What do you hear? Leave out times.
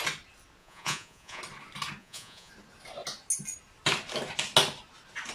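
Rummaging in a kitchen drawer: utensils and small items clicking and knocking against each other and against plastic organizer trays, in many light separate clicks.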